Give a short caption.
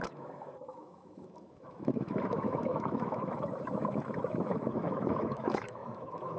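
Scuba diver's regulator exhaust, heard underwater.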